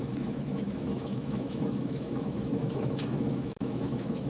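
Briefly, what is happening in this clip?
Wood fire burning: a steady low rushing of the flames with frequent sharp crackles and pops from the burning logs.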